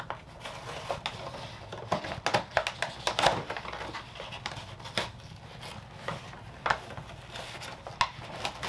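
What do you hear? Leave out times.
Clear plastic blister packaging crinkling and crackling as it is handled.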